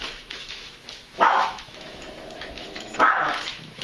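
A dog barking twice, two short barks about two seconds apart, with faint rustling between them.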